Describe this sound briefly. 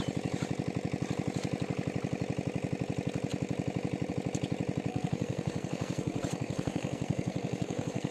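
A small engine running steadily at one constant speed with a fast, even pulse.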